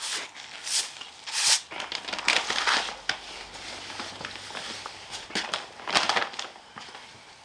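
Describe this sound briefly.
Stiff bristle broom sweeping gritty, sandy jointing compound across porcelain patio slabs.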